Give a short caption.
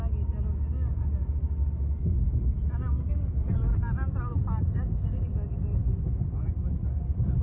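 Steady low road rumble heard inside a car's cabin while it cruises on a highway.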